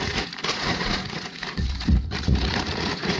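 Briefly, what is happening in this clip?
Clear plastic bags crinkling and rustling as parts are unwrapped by hand.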